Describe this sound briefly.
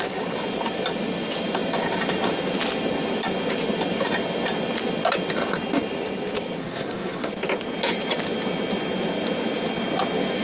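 Hot oil sizzling steadily, with scattered sharp crackles and pops, as balls of batter deep-fry in a wok.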